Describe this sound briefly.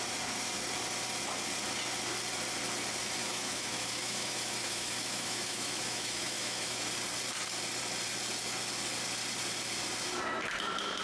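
A steady machine hum.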